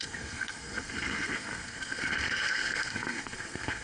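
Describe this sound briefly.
Water sloshing and splashing around a wading angler's legs and hands as a snook is released.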